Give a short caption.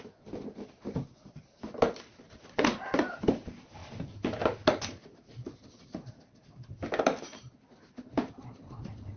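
Irregular clicks and knocks of a screwdriver working the screws out of an amplifier case's wooden top panel, with screws and metal handled, and the panel lifted off.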